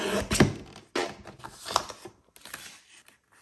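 Guillotine paper trimmer cutting a thin sliver off the end of a paper envelope: a short rasping slice ending in a sharp click from the cutting arm. Then a few softer paper rustles and taps as the envelope is handled.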